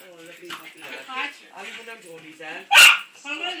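A small dog barks once, short, sharp and loud, about three seconds in, as it jumps up at a balloon.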